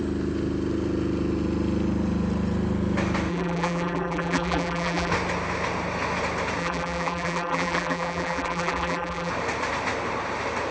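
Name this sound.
miniature train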